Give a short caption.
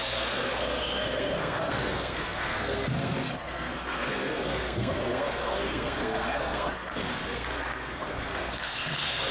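Table tennis balls clicking off paddles and bouncing on tables in rallies, short sharp ticks coming in runs, over a steady murmur of voices in a large, echoing gym hall.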